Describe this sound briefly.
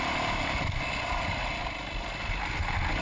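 Dirt bike engine running under load, its pitch rising and falling as the throttle is worked along a rough trail, with frequent sharp knocks and rattles as the bike hits bumps.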